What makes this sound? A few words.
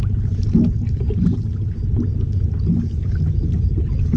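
fishing boat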